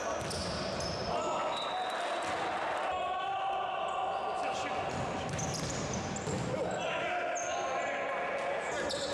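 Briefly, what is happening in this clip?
Futsal ball being kicked and bouncing on the indoor court in a run of sharp knocks, mixed with players' and spectators' shouts, all echoing in a large sports hall.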